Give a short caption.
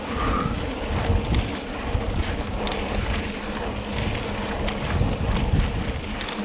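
Wind buffeting the microphone of a riding mountain biker, over the steady noise of the bike rolling along a dirt road, with scattered small ticks.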